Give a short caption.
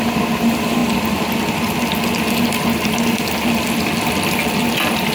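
Catfish steaks deep-frying in peanut oil in a fish fryer, a steady sizzling and bubbling, over the steady hum of an electric ice cream maker's motor.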